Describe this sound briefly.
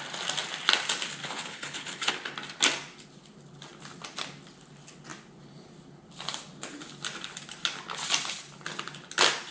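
Small seasoning packets crinkling and rustling as they are torn open and shaken out over a stone mortar, in crackly bursts of quick ticks. There are two busy spells.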